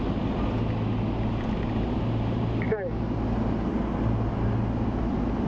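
Steady engine and road noise inside a police vehicle's cabin as it drives slowly, with a constant low hum. A brief voice-like blip about two and a half seconds in.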